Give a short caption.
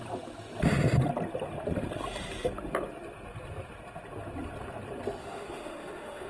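Underwater sound heard muffled through a waterproof camera housing.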